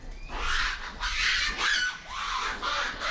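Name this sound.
animal calls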